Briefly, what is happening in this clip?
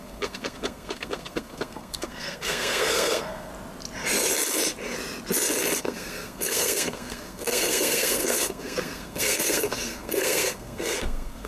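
Instant ramen noodles being slurped and chewed.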